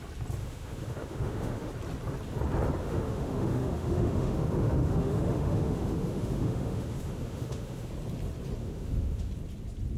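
A long, bass-boosted roll of thunder that swells to its loudest about halfway and then dies down, with a hiss over the deep rumble that starts and stops abruptly.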